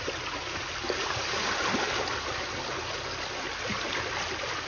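Water sloshing and trickling as seals shift about in the shallow water at the edge of their pool, with a few small splashes. It is a little louder about two seconds in.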